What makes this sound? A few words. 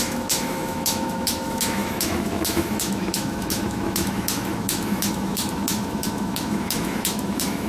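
tea infuser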